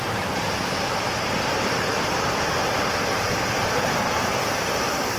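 Jet engine noise from an Airbus A380-861's four Engine Alliance GP7200 turbofans as the airliner taxis onto the runway: a steady, even rushing sound with no change in pitch.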